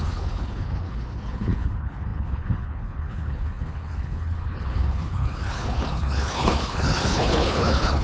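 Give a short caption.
Wind buffeting the camera microphone in a steady low rumble.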